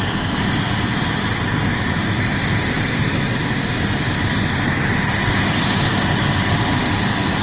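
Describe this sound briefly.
Sikorsky S-92 helicopter's twin turboshaft engines running steadily on the ground: a steady whine over a broad rushing noise.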